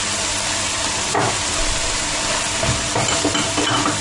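Diced aubergine, onion and red pepper sizzling gently in a frying pan, then stirred with the freshly added paprika and dried herbs: a single knock about a second in, followed by a run of short knocks and scrapes against the pan.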